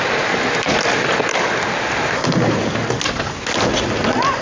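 Skateboard wheels rolling on concrete, with a series of sharp clacks and knocks from the board hitting the ground. The loudest knocks come about two and a half and nearly four seconds in.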